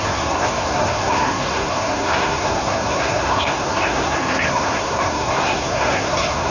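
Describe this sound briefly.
Aquarium pump humming steadily, with scattered small irregular ticks and drips of moving water.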